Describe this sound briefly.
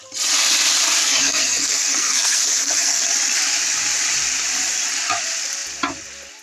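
Sliced onions frying in oil in a large aluminium pot, sizzling with small clicks and scrapes of metal utensils against the pot.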